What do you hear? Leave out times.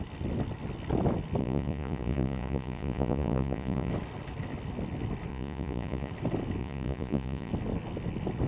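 Wind buffeting the action camera's microphone as a road bike rides along, a loud, gusty low rumble that swells and dips throughout, with tyre noise on coarse asphalt beneath.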